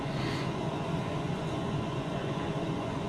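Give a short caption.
Steady indoor background hum with a few constant tones in it, and no distinct event: room tone.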